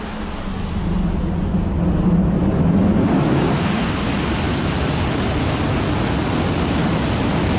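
Hybrid rocket engine on a test stand: a rushing noise builds over the first few seconds. About four seconds in the motor ignites and fires with a loud, steady, hissing noise.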